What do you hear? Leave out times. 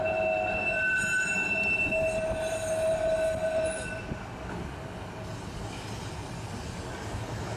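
Blackpool Balloon double-deck tram running on its rails.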